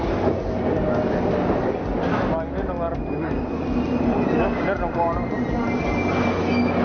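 JR Kyushu commuter train running in alongside the platform and slowing to a stop, with a steady low hum and, in the second half, high steady whining tones. Voices can be heard around it.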